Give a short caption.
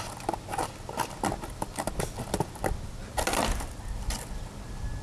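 Skateboard deck and wheels clacking and knocking on asphalt during freestyle tricks: a series of sharp knocks.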